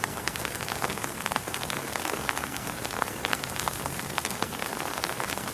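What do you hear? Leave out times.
Steady rain pattering, an even hiss of many small drop ticks that does not change.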